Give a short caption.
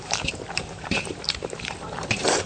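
Close-up mouth sounds of rice and curry being eaten by hand: soft wet chewing with many small lip smacks and clicks.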